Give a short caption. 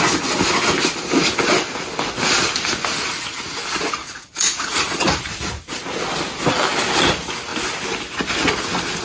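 The nylon fabric of an Exo Mountain Gear K3 6400 backpack rustles and rubs as it is stuffed and handled, with many short scratchy strokes.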